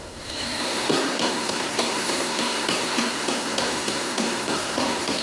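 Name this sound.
clock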